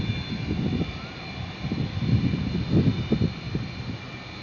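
Antonov An-225 Mriya's six Progress D-18T turbofan engines at taxi power: a steady high jet whine, with uneven low rumbling surging underneath.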